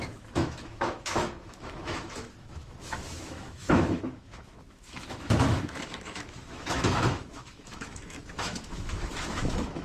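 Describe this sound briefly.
A series of irregular knocks and thumps.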